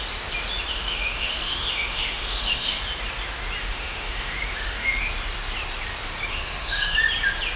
Grgar, Grgar, Slovenia - Near stream Slatna
Birds in the forest. Recorded with Sounddevices MixPre3 II and LOM Uši Pro.